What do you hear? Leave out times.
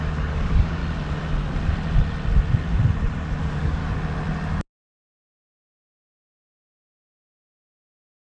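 A passing motorboat's engine drones steadily and grows louder over the stretch.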